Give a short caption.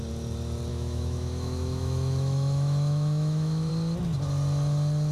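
Triumph Street Triple 765R's three-cylinder engine through an SC Project SC1-R titanium exhaust, heard from onboard with no wind noise.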